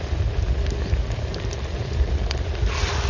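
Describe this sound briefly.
Besan-battered potato chops deep-frying in hot oil in a wok.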